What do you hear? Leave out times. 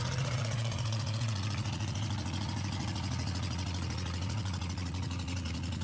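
Flathead Ford V8, said to be of 1937 vintage and swapped into a Ford N-series tractor, running loud through open headers.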